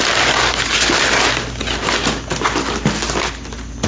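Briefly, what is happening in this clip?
Crumpled brown packing paper crinkling and cardboard box flaps rustling as a parts box is handled and folded shut. The rustle is busy with small crackles.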